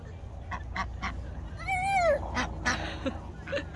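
A duck quacking in short calls, with one longer call about two seconds in that rises and falls in pitch.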